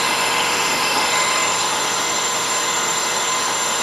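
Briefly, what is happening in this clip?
Electric heat gun blowing steadily: a constant rush of air with a thin steady whine, as it shrinks clear heat-shrink tubing over a soldered wire splice.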